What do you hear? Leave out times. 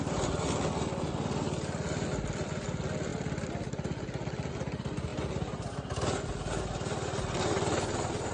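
Small single-cylinder engine of a Coleman RTK100 go-kart, its speed governor removed, running steadily while the kart is driven.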